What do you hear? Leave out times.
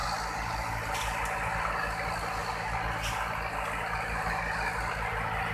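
Fishing boat's engine running steadily under way, with a regular low beat, over the rush of water along the hull.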